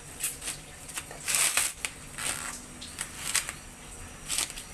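Plastic cling film crinkling and rustling as hands spread and fold it, in irregular short crackly bursts, the longest near the middle.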